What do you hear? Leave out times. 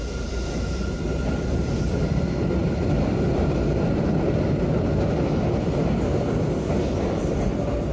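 MBTA Blue Line subway train rumbling beside the platform.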